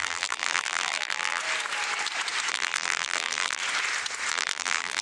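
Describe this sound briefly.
Audience applauding.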